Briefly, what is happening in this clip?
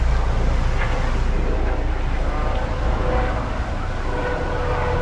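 Canada geese honking.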